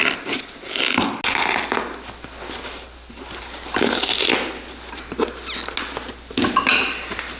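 Worn leather sole of a cowboy boot being cut and torn off for a resole with a knife and pincers: irregular scraping, cutting and ripping strokes, with a few sharper snaps.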